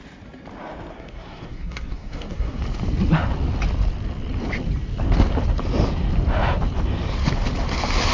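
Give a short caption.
Mountain bike riding down a dirt trail: tyres crunching and rattling over the ground.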